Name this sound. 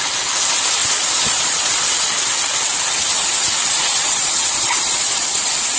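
frying batter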